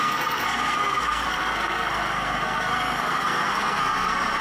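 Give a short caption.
Kart engine running at racing speed, with no let-up. Its pitch climbs in long rising glides several times, and its level swells and dips as it accelerates and eases off around the track.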